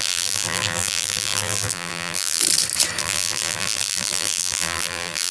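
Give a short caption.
Hands pressing, squeezing and pulling slime, making sticky pops, crackles and crunches. The crackling is dense and nearly continuous for most of the time.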